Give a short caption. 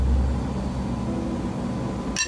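A metal spoon clinks against a small ceramic bowl while mustard sauce is stirred.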